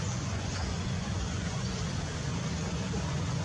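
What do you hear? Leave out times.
Steady outdoor background noise.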